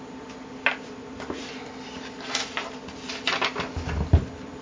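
Light clicks and taps of a paintbrush against a small plastic paint cup, and objects being handled on a tabletop. A louder knock comes near the end as the test shoe is picked up. A steady low hum runs underneath.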